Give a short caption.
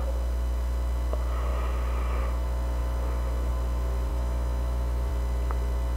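Steady low electrical mains hum.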